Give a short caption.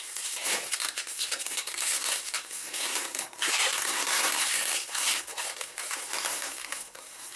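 Inflated latex twisting balloon being twisted into bubbles and handled, the rubber making irregular rubbing and scraping noises against itself and the hands.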